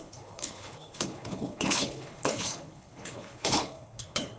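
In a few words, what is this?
spatula and wok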